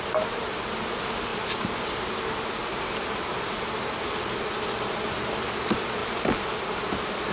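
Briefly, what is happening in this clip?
A mass of honeybees buzzing around an opened hive, a steady hum, with a few short knocks scattered through it.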